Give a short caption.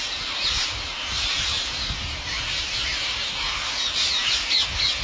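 A large flock of green parakeets calling all at once: a dense, unbroken screeching chatter with a few louder shrieks, over a low rumble.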